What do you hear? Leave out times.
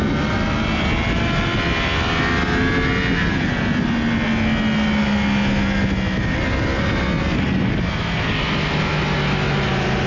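Yamaha YZF-R1's inline-four engine at racing speed, revs climbing hard and dropping again several times as it accelerates and slows through corners, over steady loud wind rush.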